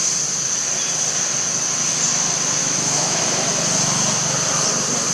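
Steady high-pitched insect drone over a low, steady outdoor rumble.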